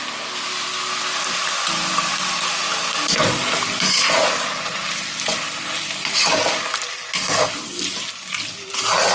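Prawn fried rice stir-frying in a non-stick wok: a steady sizzle, with a wooden spatula scraping and tossing the rice and vegetables. Several louder scrapes and knocks come from about three seconds in.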